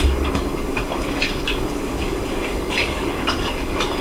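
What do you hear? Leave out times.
Metal fork tapping and scraping on a plate in scattered clicks.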